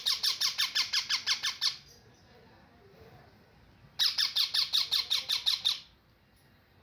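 Young green parakeets giving two bursts of rapid, rhythmic squawking calls, about eight a second, the second burst starting about four seconds in. These are the food-begging calls of hand-fed parakeet chicks.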